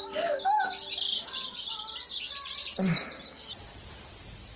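A lapful of baby chicks peeping: a dense, steady chorus of short high cheeps that fades out about two and a half seconds in, leaving faint hiss.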